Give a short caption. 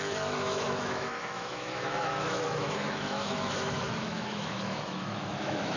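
Super late model stock cars' V8 engines running in a pack around a short oval, several cars passing at once with their engine notes rising and falling.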